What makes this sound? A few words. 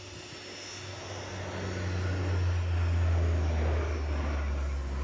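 turboprop aircraft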